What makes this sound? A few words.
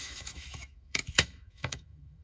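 paper cutting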